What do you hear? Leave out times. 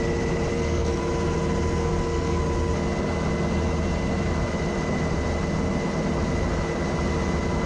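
Steady aircraft engine drone with constant whining tones, heard from on board in flight.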